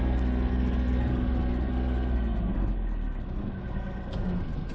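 Mini excavator's diesel engine running close by. The engine note drops about halfway through.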